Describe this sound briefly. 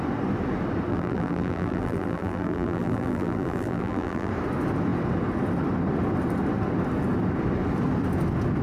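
Steady road and engine rumble inside a moving vehicle's cabin while driving.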